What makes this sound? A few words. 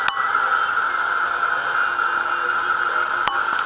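recording hiss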